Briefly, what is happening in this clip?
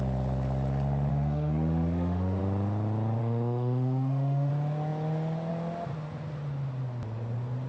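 1999 Mitsubishi Mirage's 1.5-litre four-cylinder exhaust through an N1-style stainless muffler with a 4-inch tip, accelerating away with the exhaust note rising in pitch.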